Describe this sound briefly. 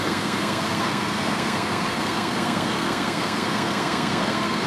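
Fire engine's diesel engine running steadily, a constant hum with a low rumble.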